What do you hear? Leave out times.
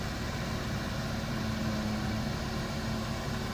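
UES K-G-6 self-propelled forage harvester and MTZ 1221 tractor working together, the harvester's engine and chopper running steadily while it picks up and chops grass for haylage and blows it into the towed trailer. A continuous heavy drone with a steady low hum, swelling and easing slightly.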